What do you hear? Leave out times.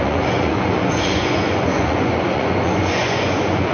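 MTR Island Line M-Train electric multiple unit running at speed, heard from inside the car: a steady rumble of wheels and traction gear on the rails.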